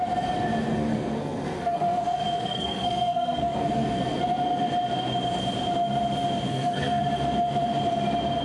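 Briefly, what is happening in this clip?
Manchester Metrolink M5000 tram pulling away and taking a tight curve.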